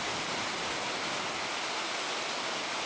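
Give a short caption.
Steady rush of falling water from a partly frozen waterfall, an even noise without a break.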